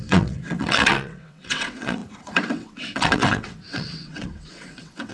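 Metal side cutters rubbing and clicking across the two metal terminals of a microwave oven's high-voltage capacitor to short it out. It is a series of irregular scrapes and clicks with no spark or bang, a sign that the capacitor is already discharged.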